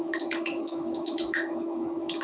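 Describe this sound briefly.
Seeds crackling in hot oil in a pressure cooker, with scattered pops.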